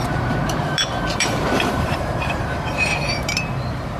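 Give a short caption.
Tableware clinking again and again in sharp, irregular knocks, each with a short ring, along with liquid being poured.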